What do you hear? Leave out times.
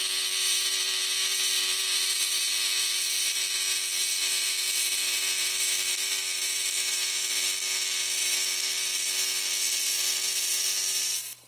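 AC TIG welding arc on aluminium, run with the adjustable amplitude turned up to about 40–45%: after a soft hiss.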